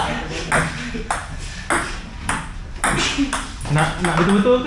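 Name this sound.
table tennis ball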